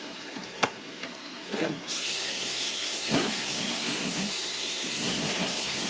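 Raw chicken wings sizzling as they are laid on the hot grates of a gas grill: a steady hiss that sets in about two seconds in, with fat flaring up in the flames.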